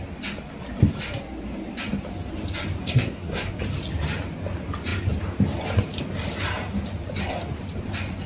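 Rice and chicken curry gravy being mixed by hand on a plate: a run of short wet squelches and clicks, with a few louder knocks against the plate, and eating by mouth near the end.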